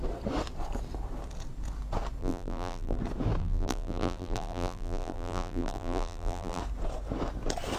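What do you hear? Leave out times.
Mouthfuls of soft white ice crunched and chewed in a steady run of crackly bites, with a metal spoon scraping and scooping more ice from the block now and then.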